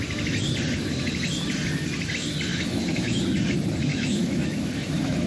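Outdoor ambience: a steady low rumble with faint, short high chirps repeating over it.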